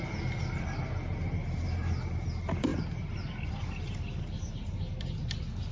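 One sharp knock about two and a half seconds in, over a steady low outdoor background hum.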